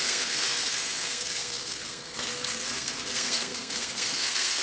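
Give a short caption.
Kenmore upright vacuum cleaner running steadily, picking up wood chips from carpet, with the chips rattling and crackling as they are sucked into the bin.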